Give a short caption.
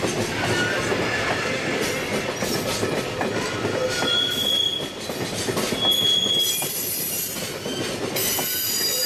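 Container freight wagons rolling past close by: steady wheel-on-rail noise.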